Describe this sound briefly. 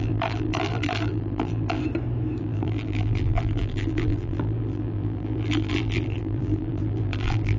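Two steel spatulas scraping, chopping and tapping on a steel ice-cream-roll cold plate as the freezing ice-cream base is broken up into flakes. Irregular metal-on-metal clicks and scrapes run over a steady low hum.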